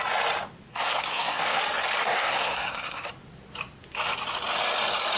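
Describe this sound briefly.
Brother KA-8210 intarsia carriage being pushed by hand across the needle bed of a Brother KH-910 knitting machine: a rasping scrape as it slides over the needles, in four pushes with short pauses between them and a few small clicks.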